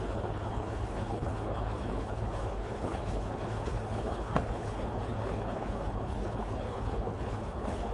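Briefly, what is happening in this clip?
Steady in-cabin road noise of a vehicle driving at highway speed on a wet, snowy road: a constant low rumble of tyres and engine with a steady low hum underneath.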